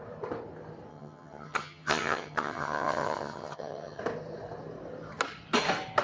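Skateboard on concrete: wheels rolling, with a string of sharp clacks from the board and trucks. The last clacks come near the end, as the board pops up onto a metal handrail.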